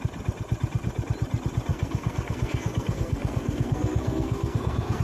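Honda CB350RS's single-cylinder engine idling steadily, about ten even exhaust pulses a second.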